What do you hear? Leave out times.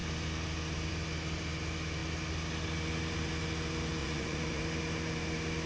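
1961 Piper PA-22-108 Colt's four-cylinder Lycoming engine and propeller running steadily at cruise power in flight, heard from inside the cabin as a loud, even drone.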